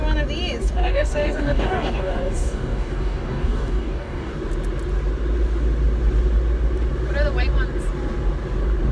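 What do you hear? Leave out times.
Steady low rumble of a car's road and engine noise, heard from inside the cabin while driving.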